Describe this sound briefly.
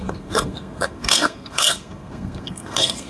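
A person eating rice with dried-fish kimchi, close to the microphone: chewing, with irregular sharp clinks of a metal spoon and fork against a ceramic bowl.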